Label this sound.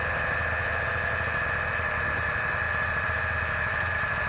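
snowmobile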